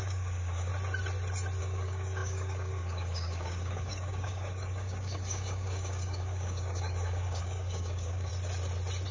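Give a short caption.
Diesel engine of heavy earthmoving equipment running steadily, a low even drone with mechanical clatter above it.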